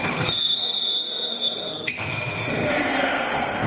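Referee's whistle blown once, a steady high blast of about a second and a half, signalling the serve, followed by the smack of the volleyball being struck. Players' voices echo in the sports hall.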